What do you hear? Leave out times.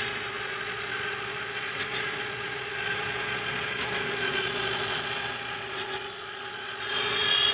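Router spindle of a homemade CNC router running at speed while cutting a curved line of indents into a flat panel: a steady high whine that dips in pitch briefly a few times.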